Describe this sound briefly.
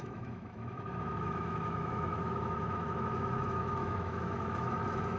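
Mercury 85 hp outboard motor running steadily as the speedboat moves under way.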